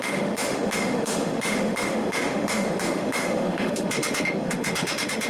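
Hand hammer striking a red-hot knife blade of old rasp steel on an anvil, with a short ringing note on each blow. The blows come steadily at about three a second, then quicken into a faster run of lighter strikes about three and a half seconds in.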